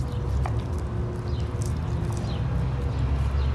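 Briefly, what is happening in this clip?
Border collie gnawing and licking a large raw ear: faint wet smacking and clicks of teeth and tongue at irregular intervals.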